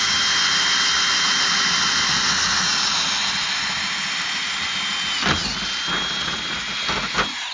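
DeWalt 20V MAX cordless drill running steadily at speed as its bit bores a hole through the car's painted hatch panel, with a steady high motor whine. The speed dips briefly about five seconds in, and a few knocks come near the end before the drill stops.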